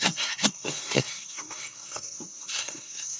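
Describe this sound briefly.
A long-handled metal digging bar jabbing and scraping into sandy soil while digging out a wild yam tuber.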